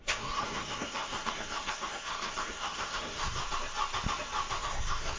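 Starter motor cranking a four-cylinder car engine at about 200 rpm with the throttle held wide open and the fuel cut off, so it turns over with a steady rhythmic pulse but never fires. It starts abruptly about a third of half a second in. One cylinder has its spark plug removed and makes no compression.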